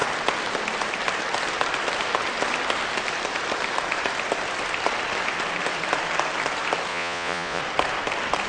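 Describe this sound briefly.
Audience applauding.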